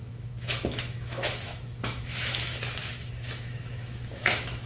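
Someone rummaging off camera for a multimeter: scattered light knocks, clicks and rustles of things being shifted, over a steady low hum.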